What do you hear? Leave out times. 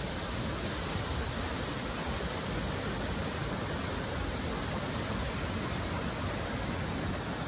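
A 20-metre waterfall, the Cascada de Texolo, plunging into its pool: a steady, dense rush of falling water.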